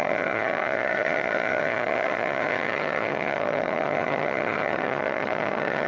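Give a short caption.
A Toyota Levin race car's engine pulling hard at full throttle, heard from inside the car.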